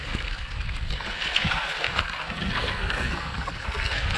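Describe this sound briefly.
Wind buffeting the camera microphone as a steady, uneven rumble.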